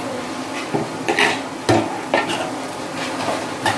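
Steel spoon stirring chopped okra into the spiced masala in a kadhai, with irregular clinks and scrapes of spoon on pan over a faint sizzle.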